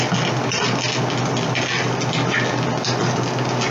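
Light, irregular clicks and ticks of a metal fork stirring egg scramble in a small stainless steel pan, a few times a second.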